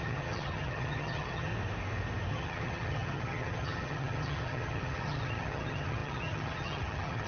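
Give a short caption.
Outdoor ambience.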